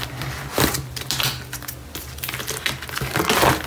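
Plastic photocard binder sleeves crinkling and rustling as the pages are turned by hand, with a few short, sharp clicks scattered through.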